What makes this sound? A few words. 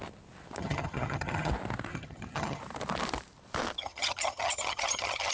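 scraping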